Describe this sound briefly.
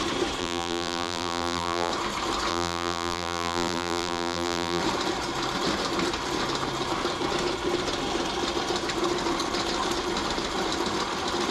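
Motor-driven meat grinder grinding raw chicken.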